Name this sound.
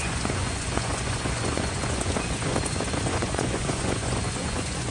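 rain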